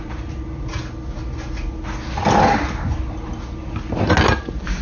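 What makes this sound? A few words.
latch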